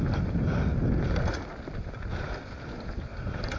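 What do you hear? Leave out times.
Wind buffeting the action camera's microphone over the rolling of mountain bike tyres on a dirt trail at speed, with scattered light clicks and rattles.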